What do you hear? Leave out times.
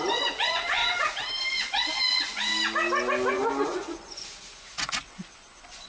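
Wild animal cries.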